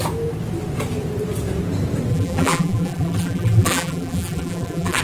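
A few sharp clicks, about a second or so apart, of tarot cards being handled and set down on a tabletop, over a faint low hum.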